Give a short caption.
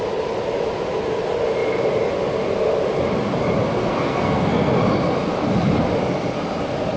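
Alstom Metropolis Sydney Metro train heard from inside the passenger car while under way.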